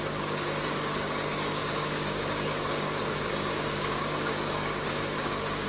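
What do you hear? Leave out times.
Steady electric hum of an aquarium pump, with a faint running-water sound and a few small clicks.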